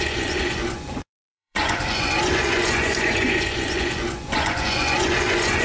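Goat's milk squirting from hand-squeezed teats into a plastic bucket: a hissing liquid sound that comes in stretches a second or so long with each round of squeezes. The sound cuts out completely for about half a second about a second in.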